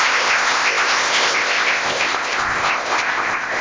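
An audience of students applauding: a steady round of clapping from many hands.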